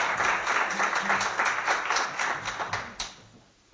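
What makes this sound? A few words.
applause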